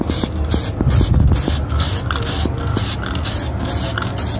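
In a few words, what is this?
spray can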